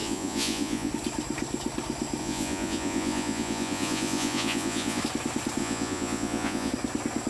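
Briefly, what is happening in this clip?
Leaves and branches rustling and crackling as rose apples are pulled from the tree by hand.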